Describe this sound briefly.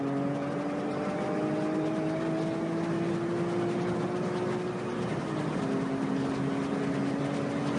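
BMW E46 M3's straight-six engine at full throttle on track.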